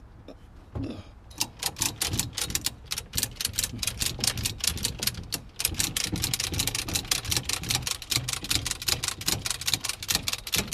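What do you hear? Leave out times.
Ratcheting truck-bed cargo bar being pumped out to length.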